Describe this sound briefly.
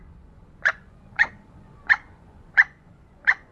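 Female green junglefowl calling.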